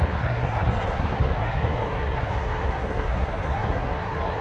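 Wind buffeting the microphone: a steady, low rumbling noise with no distinct events.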